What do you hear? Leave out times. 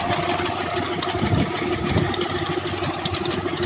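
Kubota M7000 tractor's diesel engine running steadily under load as it pulls and drives a levee-building machine that forms a soil bund, a constant low drone.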